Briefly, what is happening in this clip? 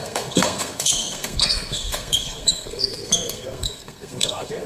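Basketballs bouncing on a hardwood gym floor, a quick irregular run of sharp thuds, mixed with short high-pitched sneaker squeaks and indistinct voices.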